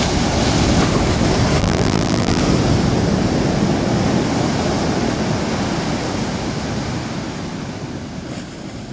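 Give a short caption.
Ocean surf washing up a sandy beach.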